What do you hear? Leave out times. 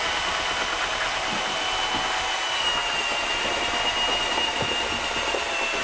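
Half-inch DeWalt drill turning a bucket mortar-mixer auger through sand-and-cement deck mud in a five-gallon bucket.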